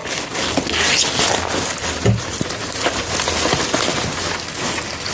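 Guinea pigs rooting and chewing in a pile of dry hay close up: crinkly rustling of the stalks with many irregular small crunches and clicks.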